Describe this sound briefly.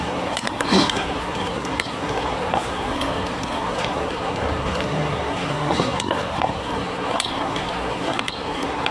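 Wooden spoon stirring and scraping thick chili in a cast-iron Dutch oven over a crackling wood campfire: a steady hiss with scattered sharp clicks and knocks.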